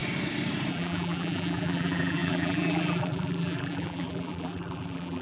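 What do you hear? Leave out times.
Motor engine hum from passing traffic, swelling and fading as vehicles go by.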